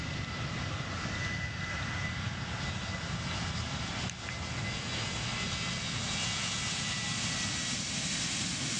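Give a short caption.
Boeing 737-700's CFM56-7B turbofan engines at takeoff power during the takeoff roll and climb-out.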